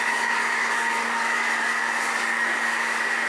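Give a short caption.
Steady hum with a constant whine over hiss, unchanging, with no knocks or breaks.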